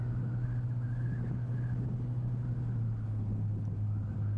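Honda ADV150 scooter's single-cylinder engine running steadily under way, with wind and road noise; the engine note dips slightly about three seconds in.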